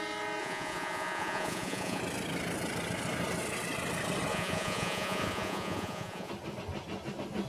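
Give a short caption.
Rail King toy train running along its track.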